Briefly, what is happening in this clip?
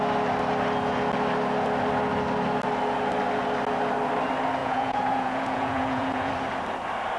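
Hockey arena goal horn sounding a steady chord over a cheering, applauding crowd, marking a home-team goal. It is the old Chicago Stadium horn now hung from the United Center ceiling.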